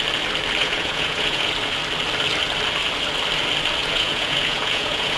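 Tomato sauce simmering in a frying pan, a steady hiss.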